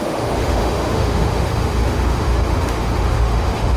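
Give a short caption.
Wind buffeting the microphone.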